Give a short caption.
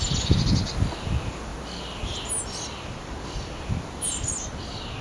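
Blue tits calling: a steady stream of short, high chirps and calls.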